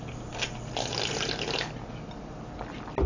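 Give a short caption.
Slurping cold naengmyeon noodles and kimchi broth from a bowl held at the mouth.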